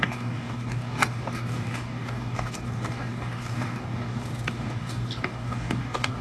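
Hens pecking grain from a metal feed tray: irregular sharp clicks of beaks striking the grain and the metal, over a steady low hum.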